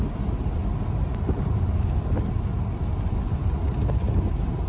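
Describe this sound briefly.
Steady road noise of a car driving at highway speed, heard from inside the cabin, with a low rumble of tyres and engine throughout.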